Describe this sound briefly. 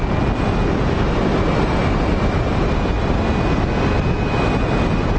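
Airflow rushing over the microphone of a Skywalker FPV plane's onboard camera in flight, with the thin, high whine of its electric motor and propeller wavering slightly in pitch through most of the stretch.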